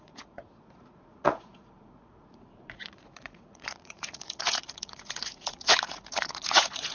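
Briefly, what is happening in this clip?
Hands opening a trading-card hobby box and handling its stack of wrapped card packs: tearing and crinkling of cardboard and pack wrappers with scattered clicks.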